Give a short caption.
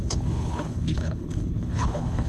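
Minn Kota electric trolling motor running with a steady low hum. Over it come scattered clicks and scrapes from the camera being handled.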